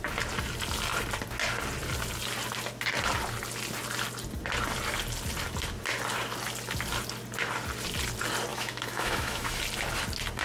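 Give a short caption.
Bare hands squishing and kneading broth-soaked turkey and cornbread dressing in a plastic mixing bowl: a wet squelching with irregular sharp little smacks.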